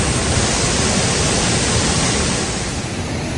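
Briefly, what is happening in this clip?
Waterfall plunging into a pool.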